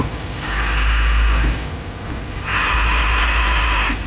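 Small brushed DC motor with a plastic propeller whirring faintly in two bursts of about a second each, switched on by a push button through a BC547 transistor driver running from a 9 V battery. A short click comes just before each burst.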